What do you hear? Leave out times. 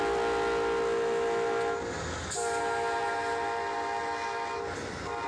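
Amtrak Silver Meteor passenger train, led by two Amtrak diesel locomotives, sounding its multi-note horn in about five long blasts as it approaches and passes at speed.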